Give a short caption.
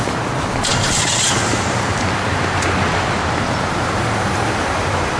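Steady low rumble of road traffic.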